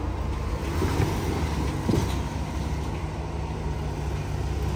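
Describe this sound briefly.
Off-road rig's engine running steadily at low revs while crawling along a rocky trail.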